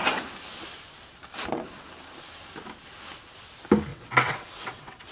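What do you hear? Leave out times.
Manure fork stirring and tossing dry leaves, straw and shredded paper: irregular rustling and crunching.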